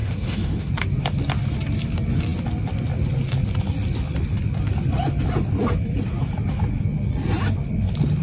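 Young rabbits chewing and tearing fresh leafy greens: quick, rasping crunching of stems and rustling leaves, with a few sharper snaps about half a second in.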